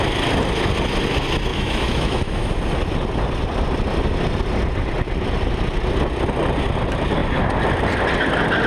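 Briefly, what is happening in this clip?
Go-kart engine heard from an onboard camera at racing speed, its pitch rising and falling with the throttle, under heavy wind noise on the microphone.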